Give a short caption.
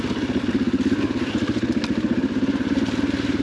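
KTM dirt bike engine running continuously as the bike is ridden along a muddy trail, the engine note rising and falling with the throttle.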